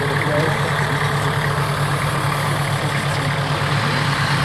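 Off-road SUV engine idling steadily, a low even hum.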